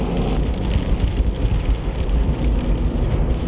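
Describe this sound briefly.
Road and engine noise of a car driving on a slushy, sleet-covered highway.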